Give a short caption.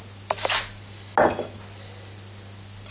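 Knocks and clunks of a butternut squash half and a glass bowl being handled on a wooden cutting board.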